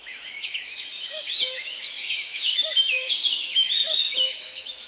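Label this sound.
stream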